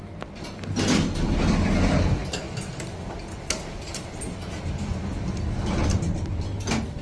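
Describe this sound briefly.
The last note of a Schindler lift's two-note descending chime.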